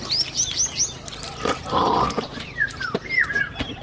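Water from a hand pump splashing as a man washes his face, with a noisy burst about two seconds in that is the loudest sound. Birds call throughout: a quick run of rising-and-falling chirps in the first second and a few falling whistles later.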